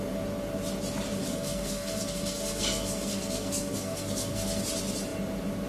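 A paintbrush stroking back and forth across paper, a quick run of short scratchy strokes that starts about half a second in and stops near the end.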